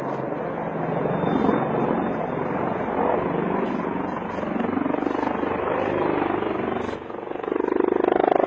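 Several military helicopters flying past in formation: steady engine and rotor noise that rises and falls in pitch. It grows louder about three-quarters of the way through, with a fast, even rotor chop.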